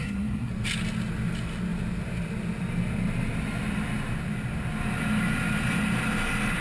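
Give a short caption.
Steady engine and road rumble inside a car's cabin as it drives slowly in traffic.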